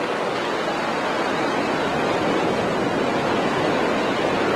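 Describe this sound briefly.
Ocean surf washing onto a beach: a steady, even rush of noise.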